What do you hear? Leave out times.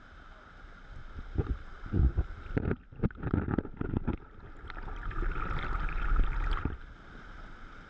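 Steady rush of water from a canyon stream.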